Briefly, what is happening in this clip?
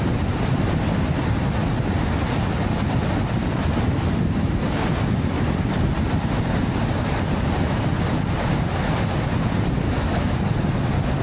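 Car driving on a highway: a steady low rumble of tyre and wind noise that holds even throughout.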